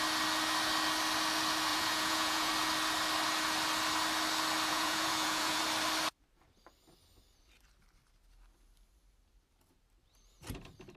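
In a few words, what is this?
angle grinder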